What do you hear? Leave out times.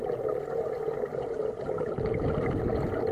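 Underwater sound on a scuba dive: scuba regulator breathing.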